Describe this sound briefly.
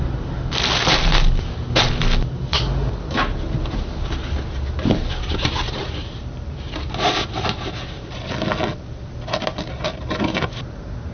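Handling sounds of unboxed merchandise: sparse soft taps, scrapes and rustles as a fabric cap and a clear vinyl backpack are turned over.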